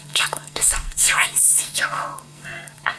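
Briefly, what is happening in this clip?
Whispered speech close to the microphone, starting after a brief silence, over a steady low hum.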